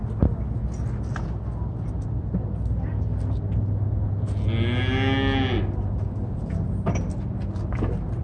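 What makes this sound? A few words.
cow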